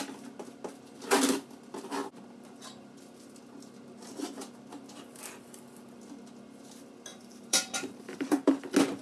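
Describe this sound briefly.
Large cardboard chair carton being handled and opened: scattered knocks, taps and clatters of hands and flaps on the box.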